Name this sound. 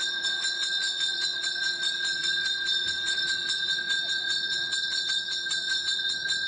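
temple bell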